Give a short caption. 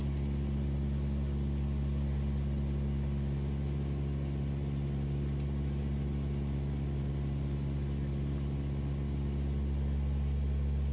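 Turboprop airliner cabin drone in flight.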